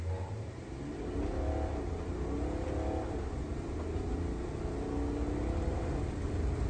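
Ineos Grenadier's turbocharged straight-six accelerating hard from near standstill, heard from inside the cabin. The engine note climbs and drops back at each automatic upshift, two quick shifts in the first few seconds, then a longer pull, over a heavy low rumble of tyres on the dirt track.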